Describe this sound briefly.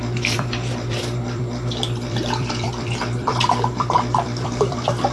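A drink poured from a glass bottle into a mug, splashing and dripping.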